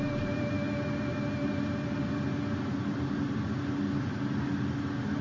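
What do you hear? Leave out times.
Steady low mechanical hum.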